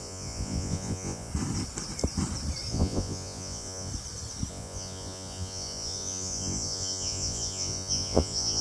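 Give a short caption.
Woodland birds singing faintly, many high-pitched songs overlapping, over irregular low thumps and rumbles on the microphone.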